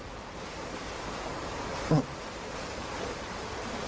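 Steady rushing noise like flowing water, with a man's brief "eo" about two seconds in.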